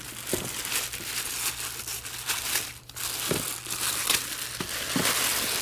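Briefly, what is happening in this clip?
Clear plastic packaging wrap crinkling and rustling as it is pulled off and bunched up from a power wheelchair seat, with a few sharp knocks as the seat is handled.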